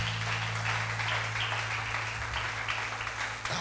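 A congregation clapping steadily in applause, with a faint low hum underneath.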